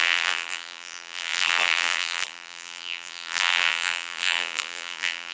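Wooden baseball bat hitting baseballs off a batting tee: three sharp cracks, about two seconds apart, each trailing off over about half a second.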